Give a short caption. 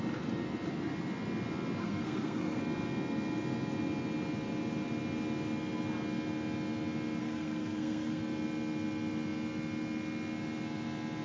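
Boeing 737 jet engines at takeoff power, heard inside the cabin from a window seat by the wing: a loud rushing noise with steady whining engine tones.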